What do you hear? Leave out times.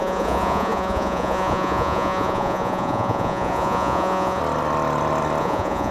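Leaf blower engine running steadily while blowing sand off pavers.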